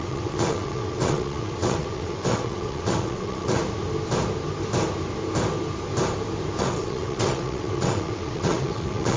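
12 V diesel air heater running: its fuel pump ticks evenly about one and a half times a second over the steady hum of its blower and burner.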